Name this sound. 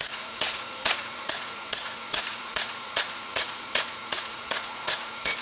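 hammer on anvil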